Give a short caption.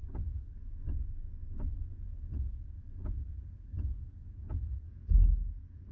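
Car interior in light rain.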